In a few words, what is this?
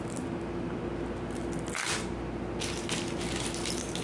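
bead necklace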